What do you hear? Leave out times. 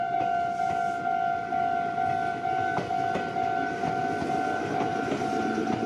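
Japanese level-crossing alarm bell ringing in a rapid, steady repeating ding while a red Meitetsu electric train passes close by with a dense rumble and wheel clatter.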